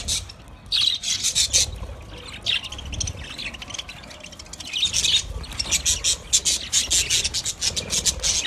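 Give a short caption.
A flock of budgerigars chirping and warbling, in busy bursts of chatter with many short clicks between.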